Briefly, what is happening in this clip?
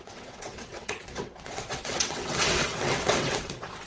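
Packing noises: plastic bags and fabric rustling.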